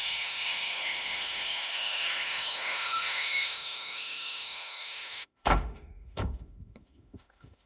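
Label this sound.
angle grinder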